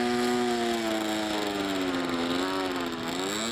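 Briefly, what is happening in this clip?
Single-cylinder nitro glow engine of an RC pattern-ship model plane running on the ground.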